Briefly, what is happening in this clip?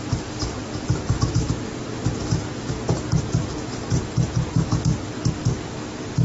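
Typing on a tablet's thin clip-on keyboard cover: faint, uneven key taps.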